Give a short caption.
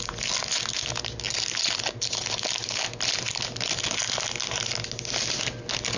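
A foil Yu-Gi-Oh Cosmo Blazer booster pack being torn open and crinkled by hand.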